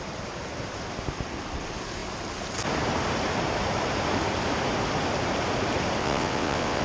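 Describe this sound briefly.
Creek water rushing steadily over rocks in a shallow riffle.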